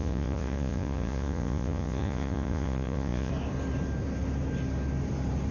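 Hill railway car running steadily uphill, heard from inside the carriage as an even, deep rumble with a faint steady whine above it.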